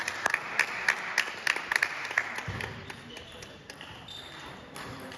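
Table tennis balls clicking off bats and tables: a quick, irregular run of sharp ticks that thins out after about two and a half seconds. Voices in the background.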